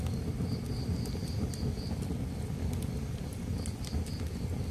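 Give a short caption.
Wood fire of split boards burning: a low steady rumble of flames with scattered sharp crackles and pops.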